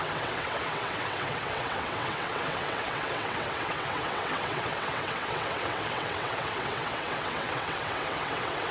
中路坑, 桃米里, Puli Township - small waterfall and Stream
small waterfall, small Stream
Zoom H2n MS+XY
Nantou County, Taiwan, 16 September